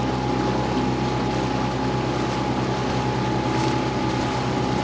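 A boat engine running steadily at low revs, with a steady thin whine above it.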